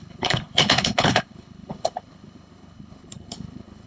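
Computer keyboard being typed on: a quick run of keystrokes in the first second and a half, followed by a few faint clicks.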